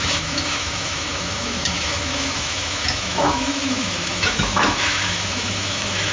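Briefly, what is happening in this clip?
Beef and dried radish strips sizzling in a stainless steel pot as they are stir-fried with chopsticks.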